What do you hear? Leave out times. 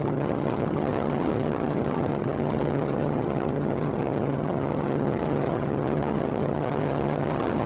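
Motorcycle riding at highway speed: steady wind rush over the microphone with engine and road noise beneath.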